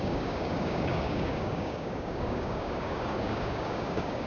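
Ocean surf breaking and washing over rocks, with wind buffeting the microphone.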